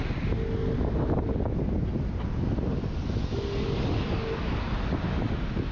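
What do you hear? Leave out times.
Wind buffeting the microphone over a steady low rumble of slow-moving traffic.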